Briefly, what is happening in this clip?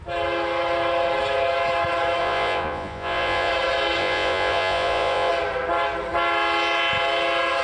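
CSX diesel freight locomotive's air horn sounding a multi-note chord in a series of long blasts with short breaks, growing louder as the train approaches.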